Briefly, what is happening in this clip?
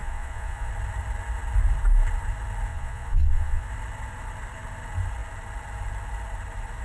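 Muffled low rumble of a parked car with its engine idling, heard through a camera housing on the hood.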